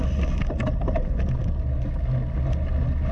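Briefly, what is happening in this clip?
Mountain bike being ridden at speed, heard through a GoPro's microphone: a steady deep rush of wind buffeting the mic, with frequent short rattles and knocks from the bike over rough ground.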